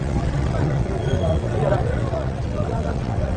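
Outdoor market bustle: background voices of people talking over a steady low rumble, likely from street traffic.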